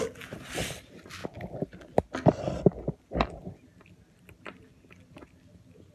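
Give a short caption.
A cat chewing and crunching a chicken bone.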